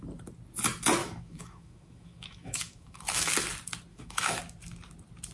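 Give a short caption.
Close-up eating sounds.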